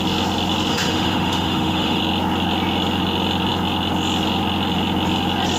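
Steady low hum with a faint even hiss, unchanging throughout; one light click about half a second in.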